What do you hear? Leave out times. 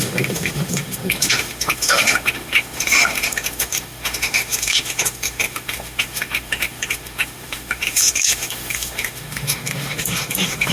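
A cat licking Churu paste from a squeeze tube held in the hand: soft, wet, fast and irregular licking clicks.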